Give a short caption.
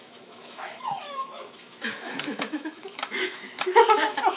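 A puppy and its mother dog play-fighting, mouthing each other, with irregular short dog noises and scuffling.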